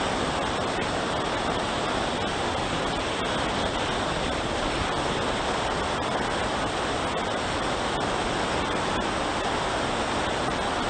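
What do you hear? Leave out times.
Steady, loud rushing noise picked up by an RC plane's onboard camera microphone in flight, the airflow over the airframe and microphone blending into an even roar with no distinct tone.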